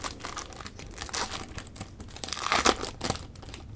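Foil wrapper of a 2021 Panini Optic football hobby pack crinkling and tearing as it is ripped open, in irregular rustling bursts that are loudest about one and a half seconds in and again near three seconds.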